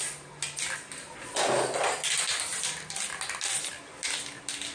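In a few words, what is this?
spray can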